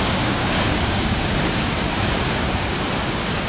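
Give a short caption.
Steady rushing noise of sea surf on a rock breakwater mixed with wind, with gusty low buffeting of wind on the microphone.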